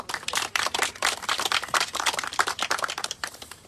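A small group of people applauding: a dense patter of hand claps that swells soon after the start and thins out near the end.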